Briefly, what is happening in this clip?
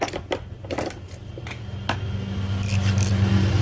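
Sharp metallic clicks and clinks of small clutch parts and tools being handled at a brush cutter's engine, with some crinkling.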